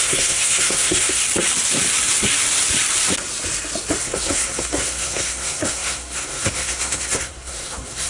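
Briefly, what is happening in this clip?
Plastic-gloved hand kneading minced pork with seasonings in a bowl.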